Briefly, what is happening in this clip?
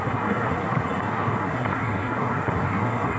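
Fast-flowing floodwater rushing through a street in heavy rain, a steady loud rushing noise.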